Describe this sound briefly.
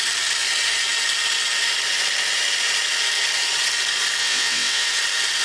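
Small electric blender's grinder jar running steadily at full speed with a constant high motor whine, grinding soaked whole red chillies, garlic paste, spices, oil and vinegar into a thick marinade paste.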